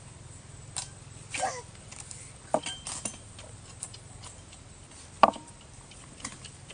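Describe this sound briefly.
Scattered knocks and clinks of food preparation: hands moving a whole raw chicken in a black bowl, and a knife chopping into a green coconut.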